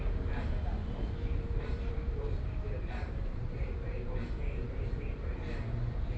Taipei, Taiwan - in front of the apple store